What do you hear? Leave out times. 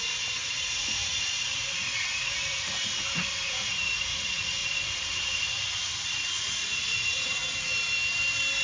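Electric power tool running with a steady high-pitched whine, with a few faint knocks.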